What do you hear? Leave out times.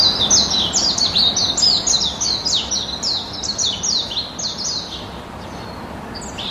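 Birdsong: bursts of rapid, high chirping trills over a steady hiss.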